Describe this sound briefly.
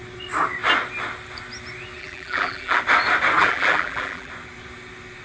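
Sound decoders in two H0 model steam locomotives, a Roco ÖBB 86 and a Roco ÖBB 52 double-heading a freight train uphill, play slow, uneven steam exhaust chuffs, some bunched close together, over a steady hum.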